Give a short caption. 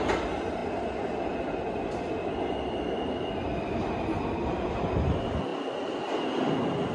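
R160 subway train running on the track with a steady rumble.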